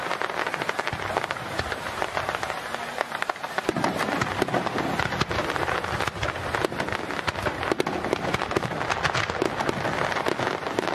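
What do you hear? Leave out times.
Fireworks display.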